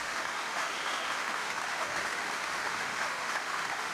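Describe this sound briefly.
Sustained applause from a large crowd, steady and loud throughout.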